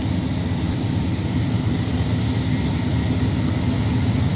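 Low, steady rumble of a CN freight train's two diesel locomotives, a GE C44-9W and an EMD SD70M-2, approaching from a distance and slowly growing louder.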